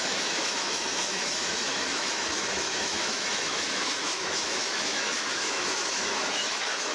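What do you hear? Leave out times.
Union Pacific freight train passing close over a grade crossing.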